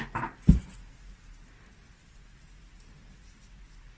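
Hands picking up a crochet hook and a small crocheted piece from a tabletop: a couple of light knocks and one dull thump within the first second, then near silence.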